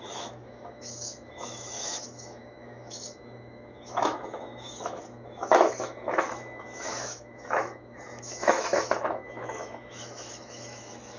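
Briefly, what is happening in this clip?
Traxxas TRX-4M Bronco mini RC crawler climbing over hard 3D-printed plastic rocks: irregular scraping, knocking and clattering as its tires and chassis grind and drop against the rock pieces, over a faint steady high whine.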